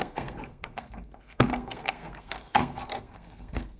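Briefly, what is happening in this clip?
Fingers scratching, tapping and tearing at the cardboard door of a chocolate advent calendar: a rapid, irregular run of small clicks and scrapes.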